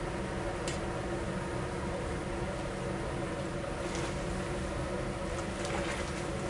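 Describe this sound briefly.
Steady roar of a high-powered commercial gas burner under a large cauldron of boiling anchovy broth, with a steady hum throughout and a few faint clicks of a metal spoon scraping doenjang from a steel bowl.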